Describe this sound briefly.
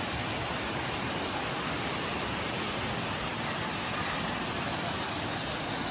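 Steady, even rush of a waterfall and the rocky rapids below it, the stream swollen by several days of rain.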